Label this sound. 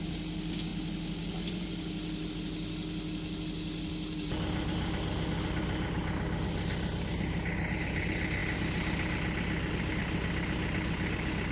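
motor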